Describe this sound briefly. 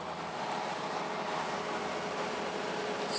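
Cabin noise of a 2002 Blue Bird CS transit bus under way: its Cummins ISL9 diesel and Allison B400R automatic transmission running with a steady whine.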